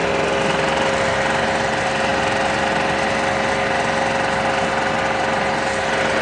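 Small two-stroke engine of a United Power GG950DC portable generator running steadily at a constant speed, with a steady tone over the engine noise. It is running unloaded while its engine speed is being adjusted.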